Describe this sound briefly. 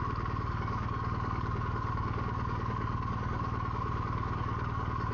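BMW R 1250 GS boxer-twin engine running on the move.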